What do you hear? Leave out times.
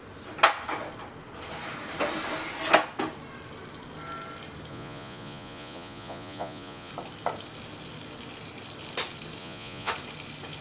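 Butter melting and sizzling in a hot nonstick pan, the sizzle building steadily louder as it starts to foam.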